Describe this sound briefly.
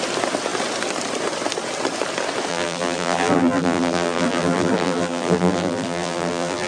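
Hail and rain pelting a flat roof.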